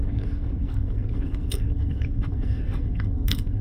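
A person chewing a mouthful of soft chickpea-and-vegetable patty: faint, irregular little clicks and smacks of the mouth over a low steady hum.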